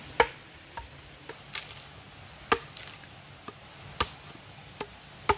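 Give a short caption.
A metal blade chopping into a split log to hollow it out for a trough.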